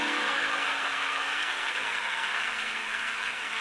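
Steady, even hiss-like noise of a large hall, slowly fading, with a faint low tone dying away in the first half second.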